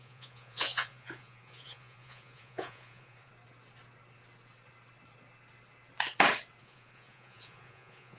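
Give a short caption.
Trading cards in plastic holders being handled and set down on a wooden table: irregular clicks, taps and rustles.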